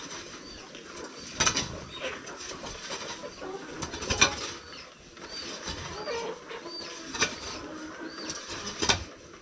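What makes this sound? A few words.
hand tool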